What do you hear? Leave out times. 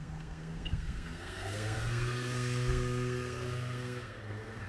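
A motor vehicle drives past on the street.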